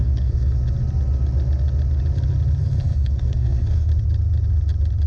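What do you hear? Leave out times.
A 1970 Plymouth Duster's 440 big-block V8, heard from inside the cabin, running loud at low revs as the car rolls slowly.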